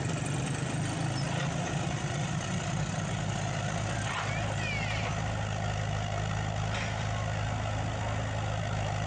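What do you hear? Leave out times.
Diesel engines of a Komatsu PC78UU mini excavator and a dump truck running steadily while the excavator digs and loads dirt.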